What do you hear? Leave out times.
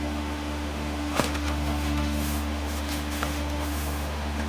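Pages of a Stillman & Birn Gamma Series sketchbook being turned and handled.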